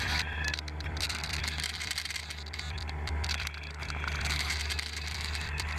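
RC airboat's motor and air propeller running steadily, heard close up from the boat itself as a low hum under a hiss. Near the end a short high whine cuts in as the camera's tilt servo moves up and down, the sound the owner calls unpleasant.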